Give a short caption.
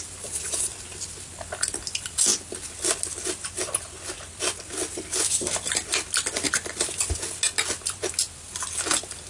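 Close-up eating sounds of a person chewing and biting soft beef bone marrow, with a metal spoon clicking and scraping against the marrow bones. Irregular wet clicks run busiest through the first two-thirds.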